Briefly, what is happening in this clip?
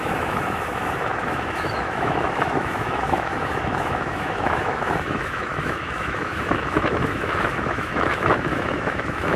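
Steady road and wind noise of a moving vehicle.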